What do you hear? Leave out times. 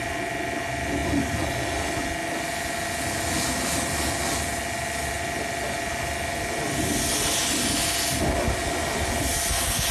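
Pressure washer running, its motor giving a steady whine under the hiss of the water jet on the car.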